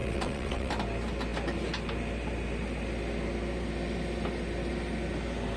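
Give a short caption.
JCB 3DX backhoe loader's diesel engine running steadily under load while the backhoe bucket digs into dry, stony soil.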